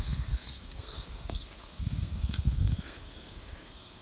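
Crickets chirring steadily, with a few pulsed chirps in the first second or so. Low muffled rumbles come at the start and again about two seconds in, with a single sharp click in the middle.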